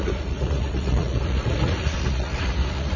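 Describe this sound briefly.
Car driving slowly along a snowy street, heard from on board: a steady low rumble of engine and tyres, with wind buffeting the microphone.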